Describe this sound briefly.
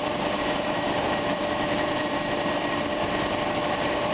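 Factory-floor machinery running.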